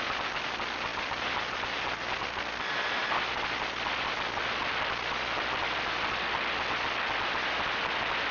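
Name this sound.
rain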